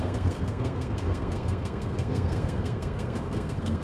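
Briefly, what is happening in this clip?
Train running through a railway tunnel, heard from on board: a steady rumble of wheels on rail with a deep hum.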